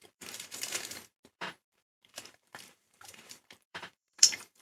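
Plastic snack wrapper of a Grzeszki wafer bar crinkling in short, uneven bursts as it is handled and a piece is broken off, with one louder crackle about four and a half seconds in.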